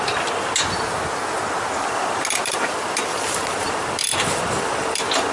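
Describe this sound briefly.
Ratchet wrench clicking in short, irregular bursts as a spark plug is turned in with a socket on a standby generator's engine.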